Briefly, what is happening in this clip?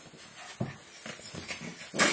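Two Bearded Collie puppies play-fighting, yipping and barking at each other.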